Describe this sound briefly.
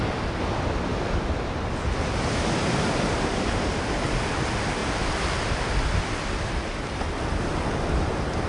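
Sea surf washing over shallow tidal flats, a steady rushing noise mixed with wind on the microphone.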